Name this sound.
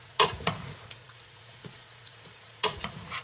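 tongs on pot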